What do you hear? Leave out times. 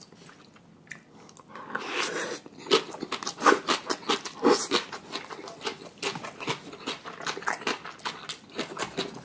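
A person eating spicy noodles and rice close to the microphone: irregular chewing, lip-smacking and slurping.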